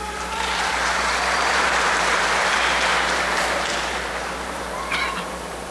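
Audience applauding after the anthem, swelling over about two seconds and then dying away, with a few short high-pitched calls from the crowd over a steady low hum.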